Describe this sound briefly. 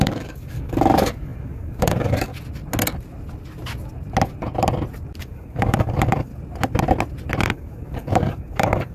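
Hand carving gouge cutting into a turned hardwood piece: a rapid, irregular series of short scraping cuts as chips are pared from the carved leaves, over a steady low hum.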